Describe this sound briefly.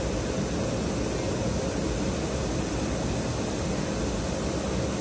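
Steady noise of a jet airliner's engines and rushing air heard from inside the passenger cabin, an even low rumble with a faint constant hum.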